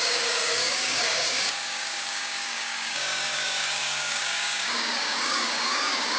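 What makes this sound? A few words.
impact driver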